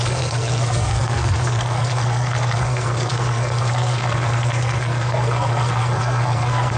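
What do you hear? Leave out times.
Pochero broth simmering in a frying pan, a steady bubbling hiss over a steady low hum, with a few faint ticks as bok choy leaves are laid into the pan.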